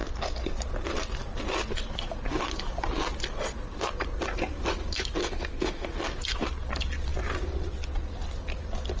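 Refrozen ice being bitten and chewed: rapid, irregular crunching and crackling, several sharp cracks a second, over a steady low hum.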